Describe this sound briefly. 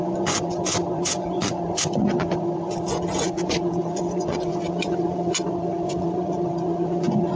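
Steel-angle grill frame being handled and set on the work bench: scattered sharp metal knocks and clanks over a steady electrical hum.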